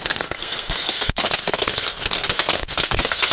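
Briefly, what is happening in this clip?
"Dragon" ground fountain firework spraying sparks.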